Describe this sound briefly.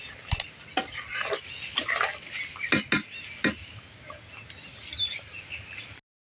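Long metal spatula stirring thick ghugni in a steel kadai.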